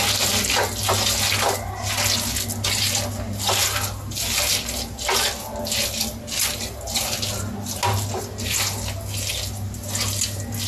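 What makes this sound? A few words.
cooking food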